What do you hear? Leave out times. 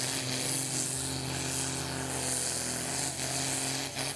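John Deere pulling tractor's diesel engine running flat out under full load as it drags a weight-transfer sled down the track. It is loud and steady, with its pitch holding even.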